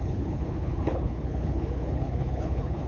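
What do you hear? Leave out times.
Diesel engine of a Mercedes-Benz O305 city bus idling steadily.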